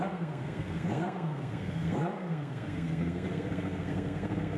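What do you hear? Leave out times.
Suzuki GSX-R750R race bike's inline four-cylinder engine being blipped on a stand.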